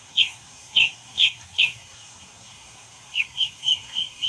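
Ducklings peeping. Four loud peeps fall in pitch in the first two seconds, then a run of softer, quicker peeps comes near the end.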